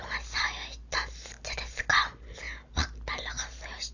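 A girl talking softly, close to a whisper, into close microphones, with a few sharp mouth clicks between the words.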